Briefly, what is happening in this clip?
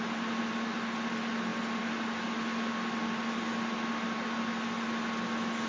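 TIG welding arc from a Lincoln Square Wave TIG 200 welder, buzzing steadily with a hiss as filler is laid into the joint. The arc runs without a break.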